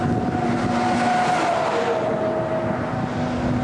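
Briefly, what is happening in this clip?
Diesel articulated trucks on a motorway: a steady engine drone with tyre noise.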